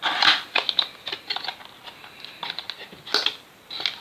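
Small cardboard figurine box being opened by hand: light clicks and scrapes of cardboard, with two sharper clicks, one about half a second in and one near the end.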